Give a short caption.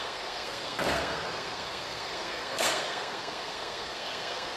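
Heavy steel security doors banging shut.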